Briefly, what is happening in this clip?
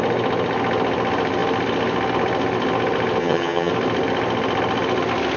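Husk and bran grinding mill running steadily while it grinds peanut shells into fine powder, a continuous mechanical drone.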